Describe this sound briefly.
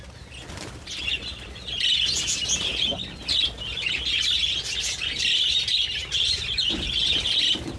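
A flock of budgerigars chattering continuously and flapping their wings as they are let out of a wire cage, with a couple of dull knocks.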